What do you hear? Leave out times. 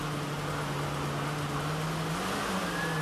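Turbocharged, methanol-burning 380 small-block Chevy V8 with mechanical injection on an engine dyno.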